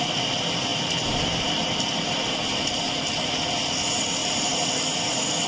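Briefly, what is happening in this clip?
Metal lathe turning a steel gear blank: the spindle runs steadily while the tool takes a cut, giving an even hiss with a steady high whine.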